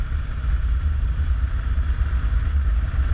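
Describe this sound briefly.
Harley-Davidson Dyna Super Glide's air-cooled V-twin engine running at a steady pace on the road, heard close from the handlebars with a deep rumble and wind noise mixed in, without gear changes or sharp revs.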